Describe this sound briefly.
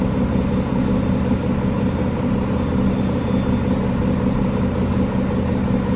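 The 6.0-litre V12 of an Aston Martin Vanquish idling steadily.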